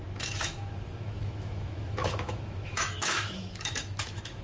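A spoon clinking and scraping against dishes as chilli powder is added to fried peas: a few short sharp strikes, the loudest about three seconds in, followed by a few lighter ticks.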